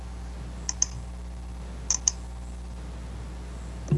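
Two pairs of faint, short clicks, one pair about a second in and another just after two seconds in, over a low, steady hum.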